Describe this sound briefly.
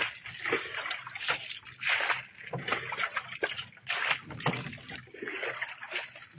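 Water splashing and slapping against the hull of a small outrigger boat in choppy water.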